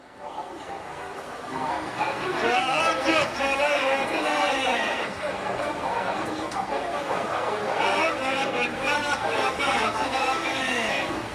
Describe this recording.
selling sound in the Sunset Market, Sony ECM-MS907, Sony Hi-MD MZ-RH1